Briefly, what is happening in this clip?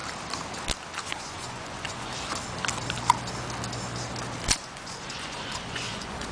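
Staffordshire terrier mouthing and tugging a wooden stick held by a person's hand: scattered clicks and knocks of teeth and wood, with a few sharper cracks.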